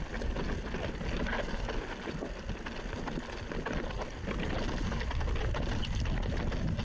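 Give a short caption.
Cross-country mountain bike riding fast down a rocky, gravelly downhill trail: steady wind rush on the microphone, with tyres crunching over stones and the bike rattling and clattering over the bumps.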